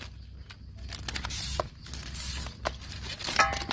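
Irregular rustling and crinkling handling noises with scattered clicks, and a brief pitched squeak about three and a half seconds in.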